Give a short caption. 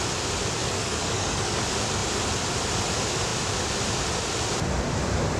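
River water rushing over low weirs: a steady, loud rush whose tone shifts abruptly several times.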